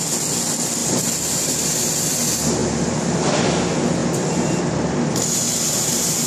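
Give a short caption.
Arc welding on a steel frame.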